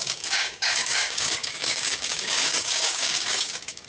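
Rustling and clicking of small plastic cosmetic packs being handled and shuffled on a shelf: a busy run of crinkles and light taps.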